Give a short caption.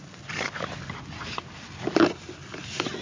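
American bully dogs play-fighting: a series of short, sudden growling bursts.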